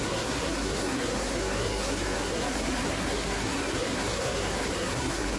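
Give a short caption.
Steady machine-like hum and hiss, holding one level throughout with a faint steady tone in it.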